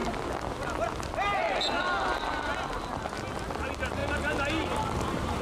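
Players' shouts on a football pitch during play, calling out at about a second in and again near the middle, over a steady background hiss.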